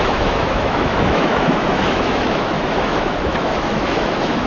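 Steady rushing of whitewater as kayaks run down a river rapid, heard close on the kayaker's microphone.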